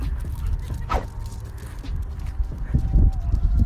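Dogs playing: one short dog yelp or bark about a second in, over low rumbling and thumps on the phone microphone that are loudest near the end.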